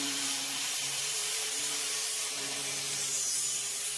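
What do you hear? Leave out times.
Corded electric angle grinder running steadily with a whine, its abrasive disc grinding and shaping a fiberglass patch on a golf cart's front body panel.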